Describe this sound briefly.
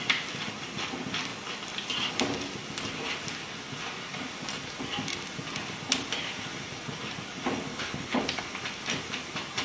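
Boondi (drops of gram-flour batter) deep-frying in hot oil in a kadai: a steady sizzle full of fine crackles, the boondi still not cooked through. Now and then a wire skimmer stirring them clicks and scrapes against the pan.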